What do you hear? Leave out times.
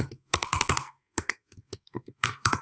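Typing on a computer keyboard: quick runs of key clicks separated by short pauses.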